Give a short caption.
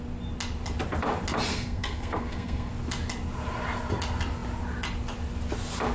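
Scattered light clicks and taps of handling at a wooden pulpit close to the microphone, over a faint steady hum.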